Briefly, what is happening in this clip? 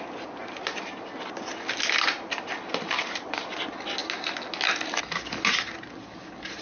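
Cardboard smartwatch box being opened by hand: its seal peeled, flap pulled open and inner box slid out of the sleeve, giving short bursts of paper rustling and scraping.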